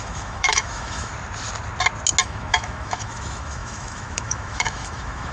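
Metal tongs clinking and tapping against a shichirin's metal grill grate and tray: a scattering of sharp clicks, with a quick rattle of several about half a second in.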